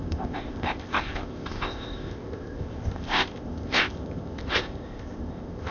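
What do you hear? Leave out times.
Fillet knife cutting a crappie's fillet away from its rib bones and skin: a scattered, irregular series of short crunches and snaps.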